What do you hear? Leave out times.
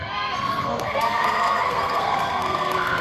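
Basketball being dribbled on a hardwood gym floor.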